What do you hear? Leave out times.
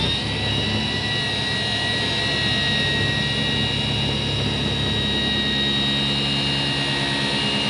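Cordless Milwaukee dual-action polisher with a heavy cutting pad running on truck paint.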